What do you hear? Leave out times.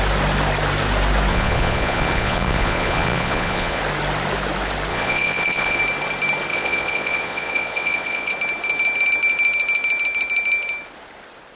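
Steady rush of a waterfall.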